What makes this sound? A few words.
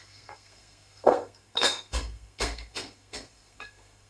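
spoon on glass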